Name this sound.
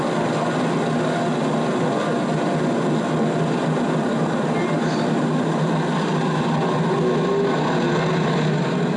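bus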